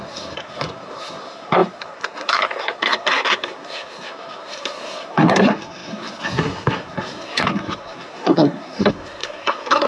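Irregular clicks, knocks and short scrapes of a portable electric espresso maker, an Outin Nano, being handled and put together, with the loudest knock about halfway through. A faint steady hum runs underneath.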